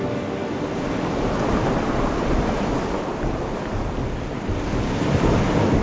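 Sea waves washing onto the shore in slow swells, with wind rushing over the microphone.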